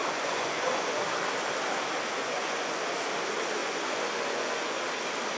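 Steady rushing background noise, even throughout with no distinct knocks or tones.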